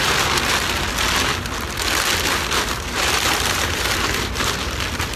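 Black plastic trash bag crinkling and rustling as it is pulled down over a person's head, in uneven surges of crackly rustle.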